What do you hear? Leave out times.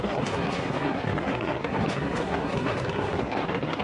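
Passenger train running through floodwater: a steady noise of water being churned up and sprayed aside along the carriage, mixed with wind buffeting the microphone.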